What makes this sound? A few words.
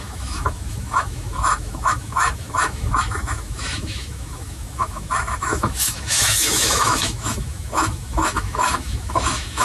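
paintbrush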